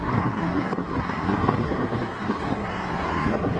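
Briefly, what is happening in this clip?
Hein-Werner C12HD crawler excavator's diesel engine running steadily under hydraulic load as the upper structure swings round, with irregular knocks.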